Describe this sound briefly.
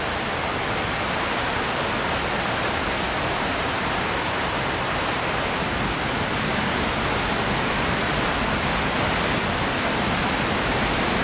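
A steady, loud rushing hiss like running water.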